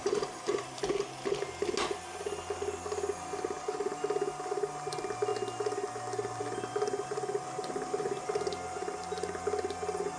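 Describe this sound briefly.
KitchenAid stand mixer running, beating icing in its stainless steel bowl, with a steady motor whine.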